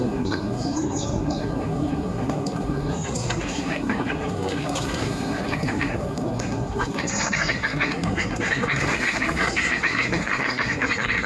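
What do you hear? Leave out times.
Mallard ducks quacking.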